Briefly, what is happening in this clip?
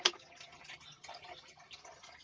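Water splashing and dripping as wet hands shell snails over a basin of water.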